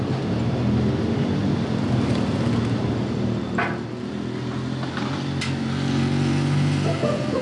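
A motor vehicle's engine running steadily in the street, a low hum that swells and eases, with a couple of faint clicks around three and a half and five and a half seconds in.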